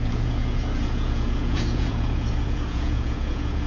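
Steady low mechanical hum, like a running engine or machine, with a faint click about two seconds in.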